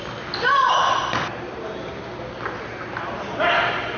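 Table tennis ball clicking off paddle and table in a doubles rally. A loud, short squeal comes about half a second in, and a briefer one near the end.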